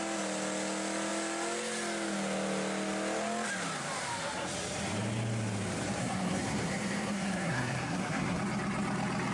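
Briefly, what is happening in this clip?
A 1979 Camaro Z28's twin-turbocharged 540 cubic-inch V8 revving in the burnout box.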